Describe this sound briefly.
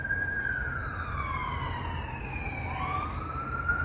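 Ambulance siren sounding a slow wail.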